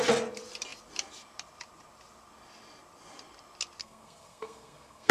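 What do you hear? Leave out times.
Metal tools and parts being handled on a steel desktop computer case during disassembly: scattered clicks, taps and knocks, with a few louder clattering knocks.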